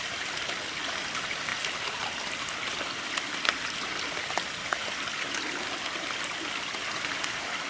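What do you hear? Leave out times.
Shallow creek water trickling and spreading over a dry gravel-and-rock bed as rain runoff fills it, the flow getting slowly louder, with a few sharp ticks scattered through it.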